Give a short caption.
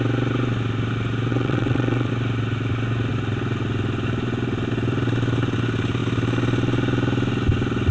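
ATV engine running steadily at light cruising throttle.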